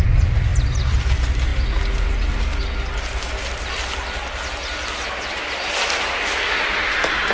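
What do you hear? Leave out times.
Wind buffeting an outdoor microphone.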